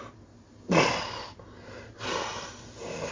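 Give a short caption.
A man breathing hard as he presses dumbbells overhead.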